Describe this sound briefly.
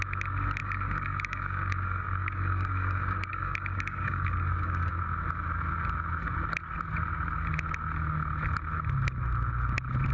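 Yamaha Rhino 660 side-by-side's single-cylinder four-stroke engine running under way, a steady low drone with a whine above it and scattered clicks.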